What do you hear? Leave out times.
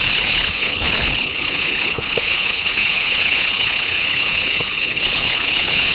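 Steady, loud rushing noise of a motorcycle ride at road speed: wind and engine noise on a low-quality camera microphone, with a harsh hiss.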